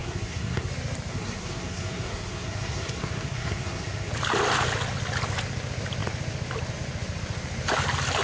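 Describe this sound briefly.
A motor hums steadily and low throughout.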